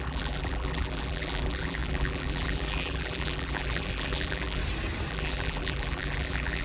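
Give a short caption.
Water simmering in a metal wok with bok choy blanching in it, a steady hiss.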